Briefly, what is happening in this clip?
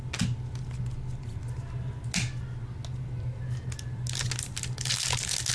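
Trading cards handled with a couple of light clicks.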